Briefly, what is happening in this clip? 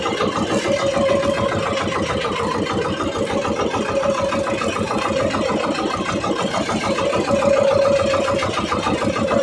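Small fishing boat's engine running steadily at low speed, with a steady hum that wavers slightly in strength.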